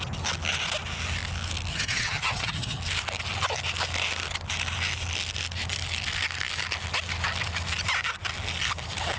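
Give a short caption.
Long latex modelling balloon being twisted into bubbles by hand: the rubber rubbing and squeaking again and again, over a steady low rumble.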